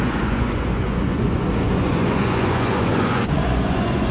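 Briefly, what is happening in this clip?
Heavy diesel trucks, Hino 500s among them, driving past close by on a busy highway: engines running and tyres rolling over a steady bed of traffic noise.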